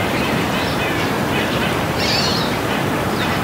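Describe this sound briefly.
Outdoor ambience.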